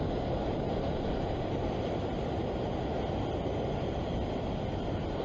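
Steady rush of ocean surf breaking on shore rocks, mixed with wind noise on the microphone.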